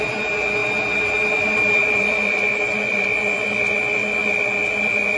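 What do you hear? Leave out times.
Electric stand mixer running steadily at speed, its whisk whipping body butter in a stainless-steel bowl. It gives a constant motor whine with a steady high tone over a lower hum.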